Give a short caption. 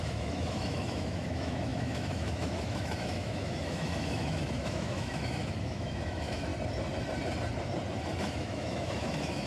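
Double-stack intermodal freight train passing close by: loud, steady rolling of the well cars' wheels on the rails, with occasional clicks.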